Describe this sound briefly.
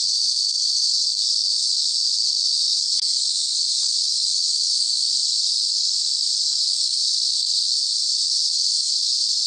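Male cicadas singing: a loud, steady, unbroken high-pitched buzz.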